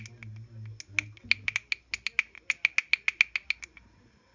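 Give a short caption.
Small toy pellet drum on a wooden stick, twirled by hand so its beads strike the drumheads.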